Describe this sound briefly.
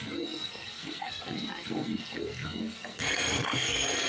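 Fakir electric hand mixer running, its motor whining as the steel beaters whip eggs and butter in a stainless steel bowl.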